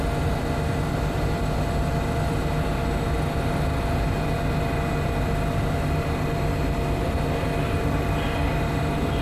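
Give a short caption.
Inside an SMRT CT251 metro train: a steady hum of ventilation and running gear.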